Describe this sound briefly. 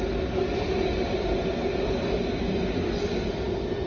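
A train running on rails.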